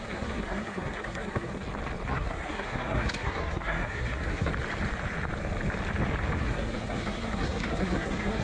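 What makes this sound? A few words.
wind noise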